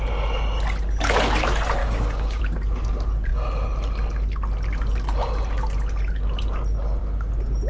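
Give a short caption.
Water pouring and trickling, with soapy splashing, over a steady low hum.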